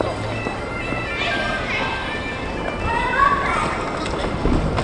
Tallinn, Raekoja pl, noon
Tallinn, Raekoja plats, heels, bike, kids, wind, noon
Tallinn, Estonia, April 2011